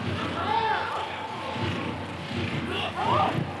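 Pitch sound of a live professional football match: a steady noise from the ground with a few faint shouts from the field, once about a second in and again near the end.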